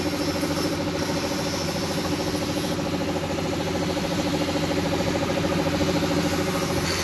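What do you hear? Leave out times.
Handheld electric angle grinder running steadily, its disc grinding the friction material of car brake pads.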